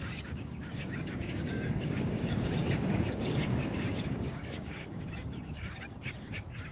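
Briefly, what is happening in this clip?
A black skimmer colony calling: many short calls overlapping in a continuous chatter.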